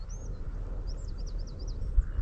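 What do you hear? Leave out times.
Wind rumbling on the microphone, with birds calling.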